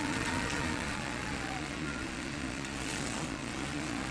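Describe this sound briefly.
A distant siren wailing faintly.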